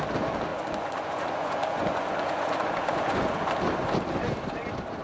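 Steady on-deck ambience of a working fishing boat: the vessel's machinery running, with wind on the microphone and faint crew voices.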